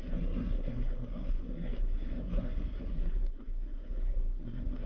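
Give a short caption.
Strong wind buffeting the camera's microphone as a loud, steady low rumble, with water rushing and splashing along a Sunfish sailboat's hull as it sails fast in heavy wind.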